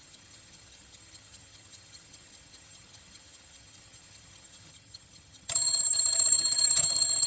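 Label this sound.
clock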